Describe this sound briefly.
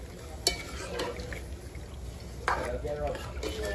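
A long-handled metal spoon stirring pieces of rabbit meat in a large metal pot over a wood fire, scraping and knocking against the pot a few times while the meat sizzles.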